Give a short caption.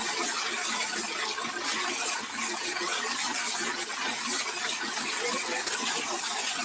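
Steady hiss of a jet of water from a hose spraying and splashing over a tractor's body and wheels.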